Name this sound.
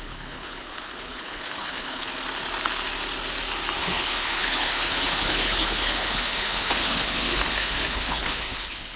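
van engine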